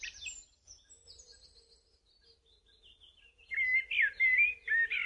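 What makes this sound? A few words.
bird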